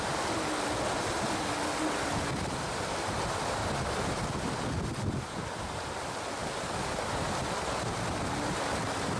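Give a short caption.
Water rushing steadily over a low weir and through the white-water below it. A faint wavering hum from the RC bait boat's motor comes and goes over the rush.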